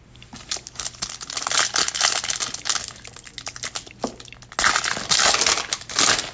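Foil wrapper of a Donruss Optic baseball card pack being torn open and crinkled by hand, crackling on and off, loudest from about four and a half seconds in.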